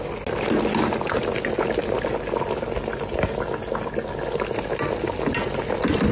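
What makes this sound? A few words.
cooking pot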